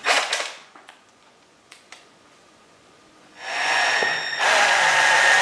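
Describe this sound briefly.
Screws clicking and rattling against each other in a plastic tub as they are picked out by hand.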